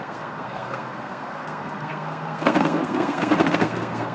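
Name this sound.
barrel staves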